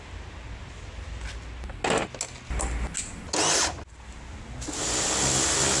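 A few sharp knocks and clicks, with the loudest noisy burst about three seconds in, then an electric pressure washer running: a steady hiss of the water jet over a low motor hum from about four and a half seconds in.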